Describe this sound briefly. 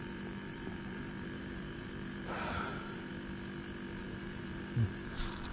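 Insects in mangrove forest droning steadily at a high pitch, with a low steady hum underneath.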